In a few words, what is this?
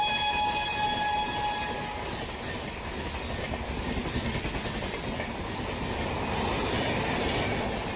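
train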